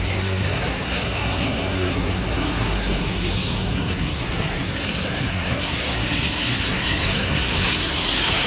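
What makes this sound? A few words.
vehicle engine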